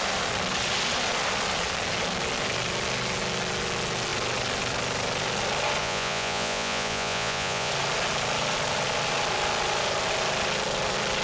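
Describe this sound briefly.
Ford flathead V8 in a bare chassis, running steadily at idle through short open exhaust headers during its test fire.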